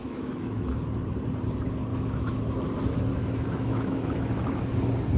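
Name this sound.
wind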